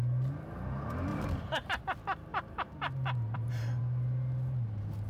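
Nissan GT-R R35's twin-turbocharged V6, heard from inside the cabin, pulling hard from a standstill: the revs climb, rise and fall about half a second in, then hold steady and drop a step near the end. A short run of laughter from the driver comes about one and a half seconds in.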